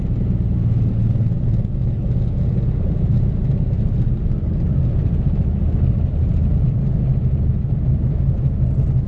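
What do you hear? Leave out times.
Piper Cherokee 180's four-cylinder Lycoming engine running at idle as the plane rolls along the runway, a steady low drone heard from inside the cockpit.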